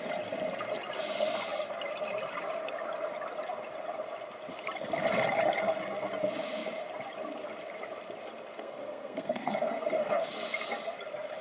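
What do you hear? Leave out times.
Scuba diver breathing through a regulator underwater.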